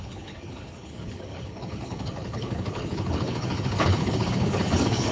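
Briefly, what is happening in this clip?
Big Thunder Mountain Railroad coaster train running along its track with a steady rattle of rapid clicking and clacking over a low rumble.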